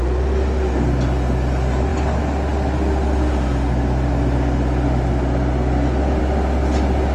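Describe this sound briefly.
Heavy diesel machinery running at a grading site: a tracked excavator working beside a dump truck.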